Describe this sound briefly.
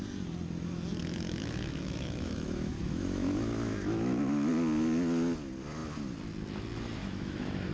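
Motocross dirt bike's engine, heard from a camera mounted on the bike, revving hard and falling back again and again as the rider races, shifts and brakes for turns.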